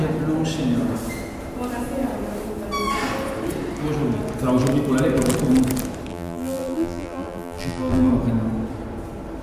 Maintenon, France - Maintenon station
In the wide hall of the Maintenon station. It's a small city but huge train center, as it's quite near from Paris. The main door creaks since 30 years !
29 July 2016, ~19:00